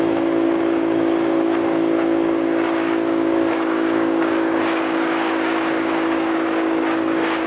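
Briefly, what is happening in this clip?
Small step-through motorcycle's engine running at a steady cruise, one even drone, with wind rushing over the handlebar-mounted microphone.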